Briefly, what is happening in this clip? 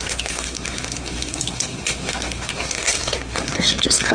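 Paper and plastic packaging crinkling and tearing in short, irregular crackles as a small mailed parcel is worked open by hand.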